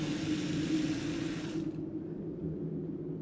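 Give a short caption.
Running water rushing over a steady low hum.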